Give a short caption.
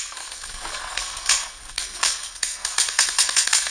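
Paintball markers firing: scattered single shots.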